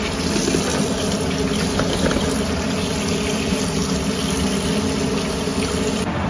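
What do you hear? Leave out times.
A hand swishing and scooping black-eyed peas in a bowl of water, with water sloshing and beans rattling.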